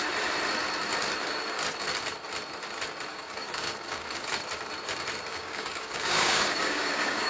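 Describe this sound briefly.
Electric willow-rod splitting machine running, its motor giving a steady high whine.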